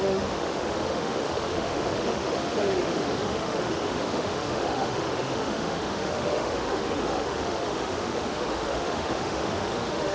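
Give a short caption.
River water rushing steadily over a shallow, broken riffle.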